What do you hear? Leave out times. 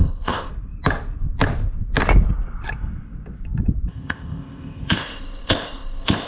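Hammer striking a steel chisel to chip thin-set pavers off a concrete pad.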